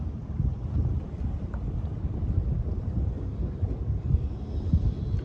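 Wind buffeting a microphone outdoors, a low, uneven rumble that gusts up and down.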